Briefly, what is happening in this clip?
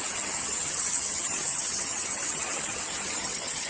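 Compressed-air cleaning gun with a solution bottle, blowing a steady, loud hissing jet of air and cleaner into a carpet floor mat.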